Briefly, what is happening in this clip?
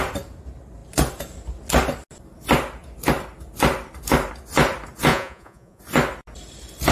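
Chef's knife chopping vegetables on a plastic cutting board.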